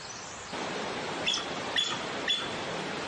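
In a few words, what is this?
bird call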